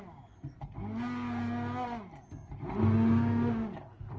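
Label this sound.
stick blender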